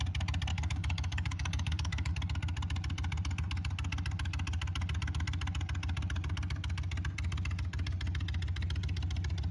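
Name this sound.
motorcycle engine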